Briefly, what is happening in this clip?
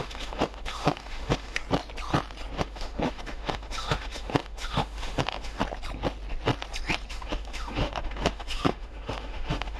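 Close-miked biting and chewing of frost-coated frozen jelly pieces.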